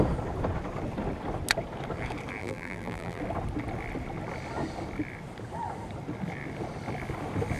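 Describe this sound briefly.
Lake water lapping and splashing against a small boat's hull, with wind on the microphone.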